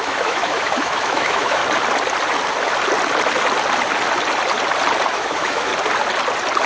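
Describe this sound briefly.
Shallow rocky river rushing over boulders.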